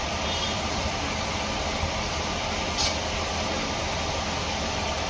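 Steady low mechanical hum under an even hiss, with one brief faint tick about three seconds in.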